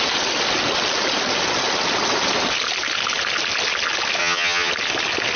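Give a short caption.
A shallow stream running over rocks, a steady rush of water whose sound shifts abruptly a few times.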